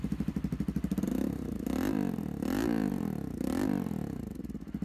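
Kawasaki Rouser RS200's single-cylinder engine running through an SC Project slip-on exhaust: idling with even pulses, then revved three times, each rev rising and falling, before it settles back to idle near the end.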